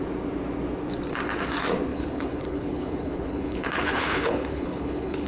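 Toothpicks pushed down through the toasted bread of a club sandwich, the toast crackling and crunching in a few short bursts, over a steady low hum.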